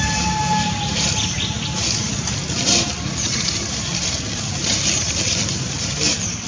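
Outdoor background noise: a steady low rumble with scattered faint hiss, and a thin steady tone through about the first second.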